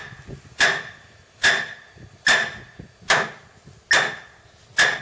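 Hammer blows knocking an ulin (ironwood) deck post into its joint in the frame: seven evenly spaced strikes a little under a second apart, each with a short ring.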